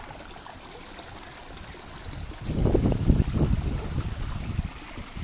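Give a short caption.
Steady rushing of a monsoon-swollen stream pouring over the top of a waterfall.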